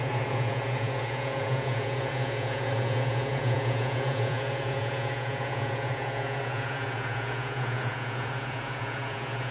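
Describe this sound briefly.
Steady hum of a fan motor with an even hiss above it.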